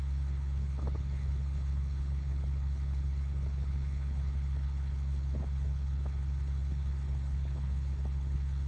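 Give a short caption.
Steady low engine drone of the hydraulic power driving a Casinjac Model 282 casing jack as it pulls on well casing.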